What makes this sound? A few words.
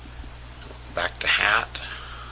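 voice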